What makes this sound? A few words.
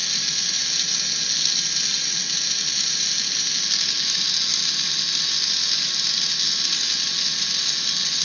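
hiss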